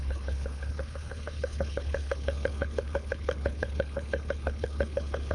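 BMW E36 inline-six engine idling with a steady low hum, broken by a regular ticking pulse about six times a second that grows stronger about one and a half seconds in. The engine has a misfire on cylinder 6.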